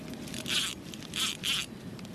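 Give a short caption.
Spinning reel being cranked in a series of short raspy bursts, winding in line on a fish that has just taken the bait.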